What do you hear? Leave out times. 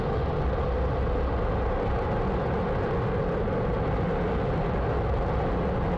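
RFA One rocket's first-stage engines firing in a static fire on the test stand, heard from about two kilometres away.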